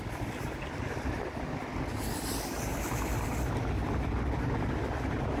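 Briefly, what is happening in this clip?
Town-street noise.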